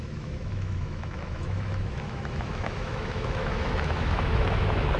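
A 2017 Nissan Frontier pickup's four-cylinder engine running as the truck drives up across gravel, growing louder as it nears. Loose gravel crackles and pops under its Maxxis Bravo all-terrain tyres.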